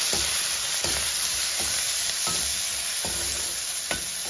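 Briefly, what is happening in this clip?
Food sizzling steadily in a hot cooking pan.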